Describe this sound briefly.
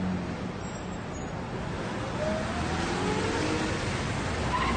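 City road traffic: a steady rumble of passing cars, with a vehicle engine accelerating.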